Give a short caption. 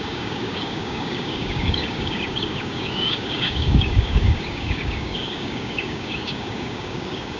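Outdoor bush ambience: small birds chirping and giving short quick trills over a steady background hiss.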